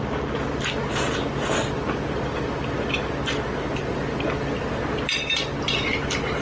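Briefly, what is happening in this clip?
Eating at a plate: noodles slurped and chewed, with metal chopsticks and a spoon clicking and scraping against the plate in short separate strokes.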